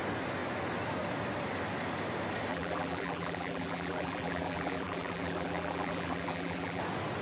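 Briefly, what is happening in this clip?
Several cotton gin machines running together: a steady, loud mechanical din that does not let up.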